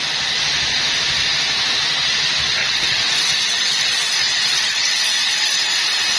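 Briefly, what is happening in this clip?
Bandsaw mill running steadily, its band blade sawing lengthwise through a log.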